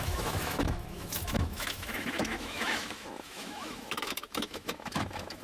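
Doors of a Toyota car thumping shut as people get in, two heavy slams about a second apart, with seat and clothing rustle. Near the end, a quick run of light rattling clicks from a bunch of keys on a lanyard jingling at the ignition.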